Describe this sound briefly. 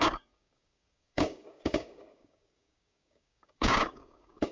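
A volley of shotgun blasts from several hunters firing at Canada geese flushing off the decoys.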